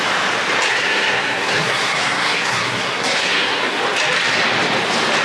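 Ice hockey game sounds in a rink: a steady hiss of rink and crowd noise with several sharp knocks and thumps from play.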